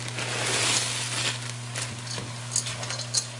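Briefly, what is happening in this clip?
Frozen corn poured into a hot pot of browned ground beef, onions and green peppers.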